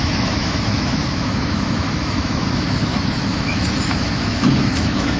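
Low, steady rumble of wind on the microphone, with a light click about three and a half seconds in.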